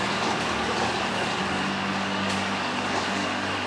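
Steady engine drone with a low hum inside a moving passenger vehicle.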